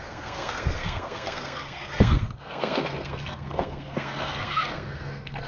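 Water splashing and sloshing over a low steady hum, with two dull knocks, the louder one a little over one and a half seconds in.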